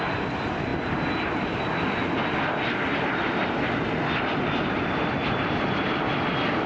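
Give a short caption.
Twin Honeywell HTF7350 turbofan engines of a Bombardier Challenger 350 business jet at takeoff thrust, climbing out and passing overhead.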